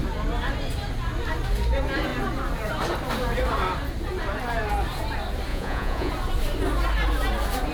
竹東中央市場, Zhudong Township - Walking through the market
Walking through the market, motorcycle
17 January 2017, 11:45